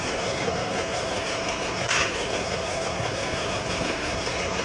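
Electric hair clippers running with a steady buzz while trimming the back of the neck, with one sharp click about two seconds in.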